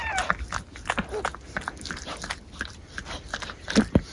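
Mother dog licking her newborn puppy: quiet wet clicks and mouth smacks, a little louder a couple of times near the end.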